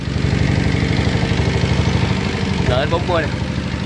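Yanmar NS40 horizontal single-cylinder diesel engine running steadily with a rapid, even chug, running smoothly and in good order.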